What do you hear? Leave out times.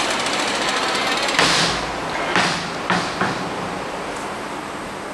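A steady hiss.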